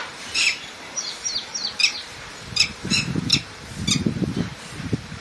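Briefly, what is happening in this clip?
Red-wattled lapwing calling.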